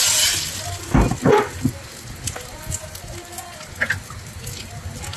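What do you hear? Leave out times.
A metal spatula clicking and scraping against a palappam pan.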